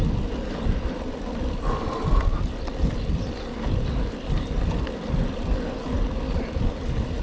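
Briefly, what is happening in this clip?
Wind buffeting an action camera's microphone over the rumble of a Rockrider XC 900 mountain bike's tyres on a forest trail while riding.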